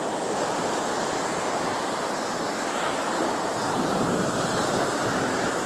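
Ocean surf breaking and washing up the beach, a steady rushing noise, with some wind on the microphone.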